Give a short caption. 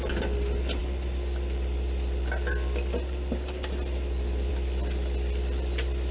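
An engine running steadily at idle, with scattered light knocks and clatter over it.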